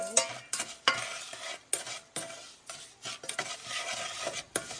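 Wooden spoon stirring and scraping palm sugar and white sugar through oil in a stainless steel saucepan: irregular scrapes and knocks against the pan, several a second.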